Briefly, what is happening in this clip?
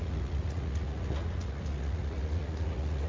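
An engine running steadily with an even low rumble, with a few faint clicks over it.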